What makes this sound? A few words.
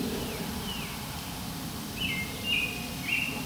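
bird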